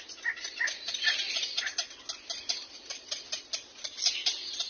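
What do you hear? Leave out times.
Little black cormorant chicks begging to be fed in the nest.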